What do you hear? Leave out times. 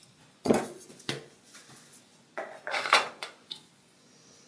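A metal aerosol hairspray can and toiletry bottles clinking and knocking as they are handled on a bathroom counter.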